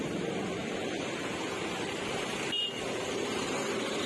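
Steady road traffic noise with a short vehicle horn toot near the middle.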